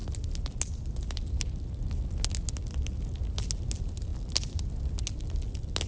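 Newspaper wrapper crinkling and crackling in the hands as a samosa is unwrapped and bitten into: scattered short, sharp crackles over a steady low rumble.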